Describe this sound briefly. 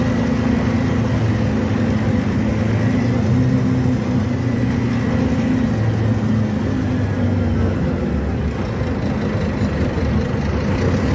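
Rear-mounted Scania DC09 five-cylinder inline diesel of a city bus, running steadily, heard from inside the passenger cabin.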